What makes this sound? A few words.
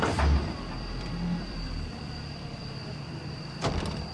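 boat gear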